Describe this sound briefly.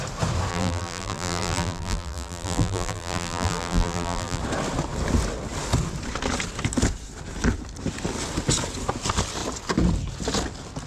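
Cardboard boxes and plastic wrap rustling, scraping and knocking as they are shifted and rummaged through by hand, with many sharp knocks scattered throughout.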